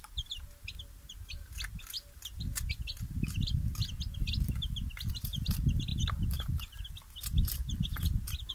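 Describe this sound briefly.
A brood of young chicks peeping continually, many short high chirps overlapping, with a low rumble underneath that comes and goes.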